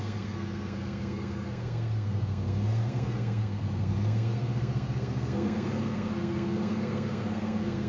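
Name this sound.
car engine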